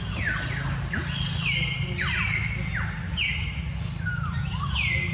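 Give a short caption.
Chorus of birds calling.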